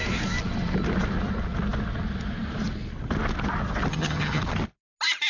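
Mountain bike riding down a rough dirt trail, heard from a camera on the bike: wind on the microphone over a steady rumble with rattling knocks from the ground. The sound cuts off abruptly about four and a half seconds in, and a short, rapidly pulsing sound follows near the end.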